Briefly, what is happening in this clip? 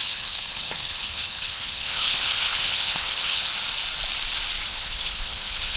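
Pieces of chicken and shiitake mushrooms sizzling in a steel frying pan, a steady hissing sizzle that changes in strength a few times.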